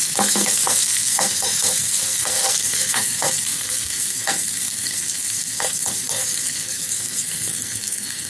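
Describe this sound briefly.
Minced garlic sizzling in oil in a steel wok, with a metal ladle scraping and clicking against the pan.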